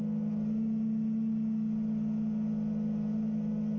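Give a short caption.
Apex FPV quadcopter's electric motors and propellers humming steadily, heard from the onboard camera; several close tones that drift only slightly in pitch.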